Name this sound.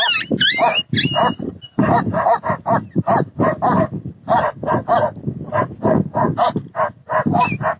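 dog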